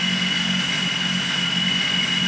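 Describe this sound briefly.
Suzuki DS80's small two-stroke single-cylinder engine idling steadily on a dynamometer, with a steady high-pitched whine alongside.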